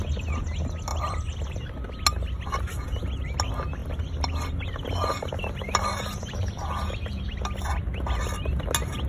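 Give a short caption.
Young northern bobwhite quail calling with short chirps and peeps as they feed, with a few sharp clicks scattered through.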